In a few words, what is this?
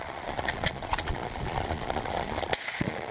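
gunshots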